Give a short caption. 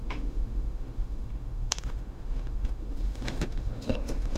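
Close-miked crunching and cracking of cooked shrimp shells as they are broken open by hand and bitten and chewed.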